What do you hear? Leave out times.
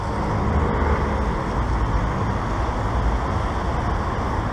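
Steady city street traffic.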